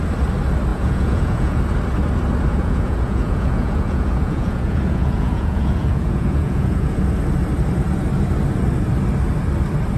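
Vintage car driving at road speed, heard from inside the cabin: a steady low engine drone with road and wind noise.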